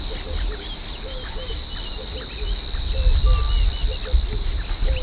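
Riverside ambience: a steady high insect drone with many short scattered chirps over a low rumble. No hippo call is heard.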